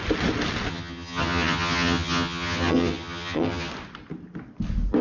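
Crinkling and rustling of a clear plastic bag as it is pulled off a cooler.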